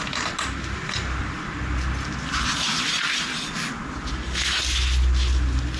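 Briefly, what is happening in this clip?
Scattered small clicks and metallic scrapes of hand work as hose clamps on the heater core pipes are lightly tightened.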